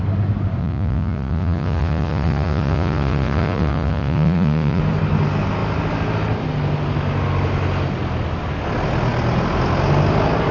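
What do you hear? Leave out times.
Tractor diesel engines running steadily.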